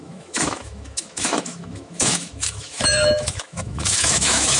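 Cardboard box being cut open with scissors: a few sharp clicks and snips, then a short metallic ring about three seconds in, then a loud tearing rasp for the last second or so.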